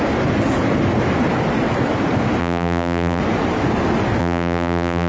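Muddy floodwater rushing down a street in a storm torrent: a steady, unbroken rush of water.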